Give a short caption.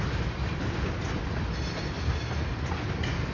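Freight cars of a long mixed freight train rolling past: a steady rumble of steel wheels on rail, with the clickety-clack of wheels crossing rail joints.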